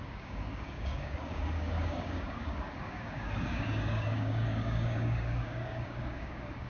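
A light truck driving past close by, its engine drone swelling to a peak about halfway through and then fading, over steady road traffic noise.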